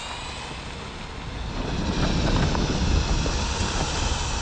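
High-pitched electric motor whine of a motorized LEGO Technic motorcycle driving its rear wheel, held fairly steady as the bike runs along. A low rumble swells about two seconds in and stays to the end.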